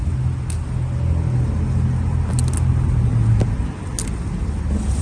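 A low, steady engine-like hum runs throughout. Over it come a few sharp snaps and a brief rustle as cilantro stems are picked by hand among the leaves.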